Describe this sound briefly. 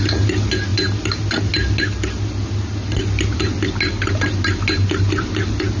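Metal fork beating raw eggs in a ceramic bowl: quick runs of clinks as the tines strike the bowl's sides.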